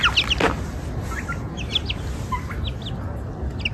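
Young chicks peeping in short, faint, high chirps, scattered and repeated, with one sharp knock about half a second in.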